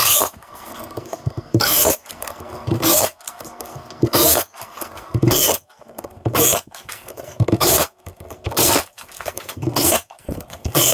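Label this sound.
cordless drill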